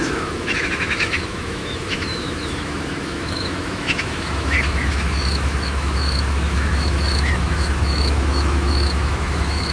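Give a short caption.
Insects buzzing (mosquitoes and midges) with birds calling.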